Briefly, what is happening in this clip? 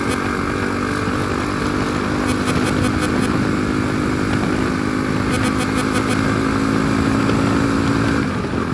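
Bajaj Pulsar NS200 single-cylinder motorcycle engine running steadily while riding, under constant wind and road noise.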